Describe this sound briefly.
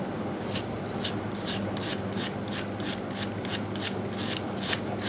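Hand scrubbing grime off the aluminium crankcase of a 1958 Harley-Davidson Sportster engine.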